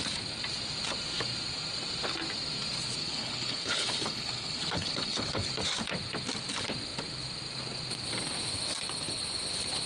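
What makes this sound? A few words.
bamboo strips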